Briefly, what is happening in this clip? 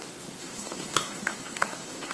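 Flame Point Siamese mix cat eating from a metal bowl: faint, irregular chewing and wet smacking clicks.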